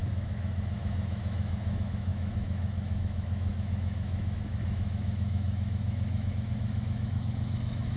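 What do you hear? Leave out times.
Diesel-electric freight locomotives running, their engines giving a steady low drone with a rumble underneath as the units move slowly along the track.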